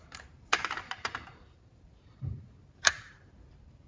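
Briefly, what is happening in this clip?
Irregular small clicks and taps of a Jada Toys diecast metal model car being handled, as its hinged bonnet, doors and boot are opened and pressed. The clicks come singly and in quick clusters throughout.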